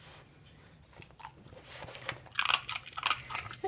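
French Bulldog crunching a crouton in its jaws: a quick run of sharp, crisp crunches from about halfway through.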